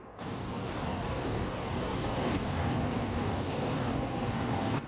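Engine and road noise of a moving van heard from inside its cabin: a steady rumble that cuts in suddenly about half a second in and drops abruptly near the end.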